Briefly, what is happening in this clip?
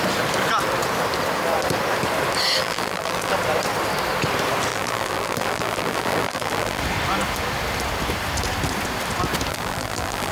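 Footballs being kicked and caught in a training drill.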